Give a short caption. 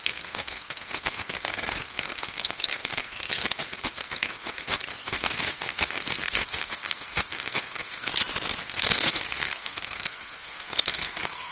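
Gloved hands packing and pressing a damp, gritty cement-and-perlite mix into a dome over a plastic-wrapped ball: irregular crunching and scraping with scattered clicks.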